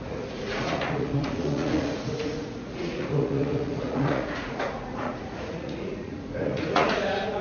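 Sheets of paper being handled and slid across a table while documents are signed, with faint murmured voices; a louder rustle about six and a half seconds in.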